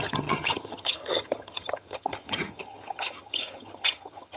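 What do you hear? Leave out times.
A man chewing and biting braised pork belly (pork humba) and rice eaten by hand.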